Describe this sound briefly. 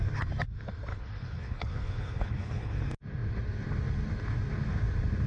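Fishing boat running fast across open water: steady engine rumble mixed with the rush of wind and spray from the wake.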